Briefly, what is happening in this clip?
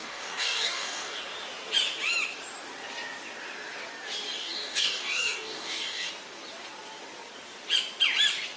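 Small green parakeets calling.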